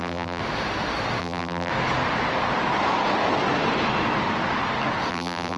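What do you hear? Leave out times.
A car passing on a wet road.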